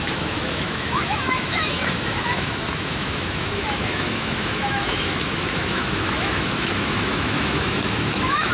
仁愛公園, Yonghe Dist., New Taipei City - Children
Children, In Park
Sony Hi-MD MZ-RH1 +Sony ECM-MS907